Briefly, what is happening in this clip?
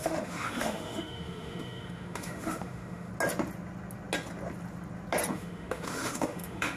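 A spoon stirring raw chicken pieces and masala in a metal pot, clinking and scraping against the pot at irregular intervals, with a steady low hum underneath.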